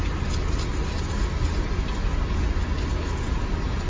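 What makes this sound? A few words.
oil draining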